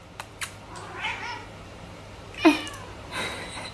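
Domestic cat meowing: a faint meow a little over a second in, then a louder, short meow that falls in pitch a bit past halfway, and a faint one after it.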